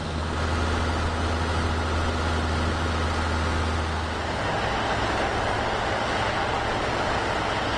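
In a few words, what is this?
tractor engine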